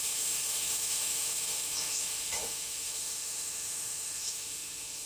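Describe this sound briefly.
Tomatoes, browned onions and cumin sizzling in hot oil in a metal pot, the hiss slowly fading. A metal slotted spoon scrapes the pot a few times.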